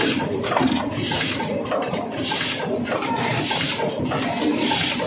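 Automatic dumpling tray-arranging machine running: short bursts of compressed-air hiss about once a second from the pneumatic grippers on its pick-and-place robot, over a steady machine noise.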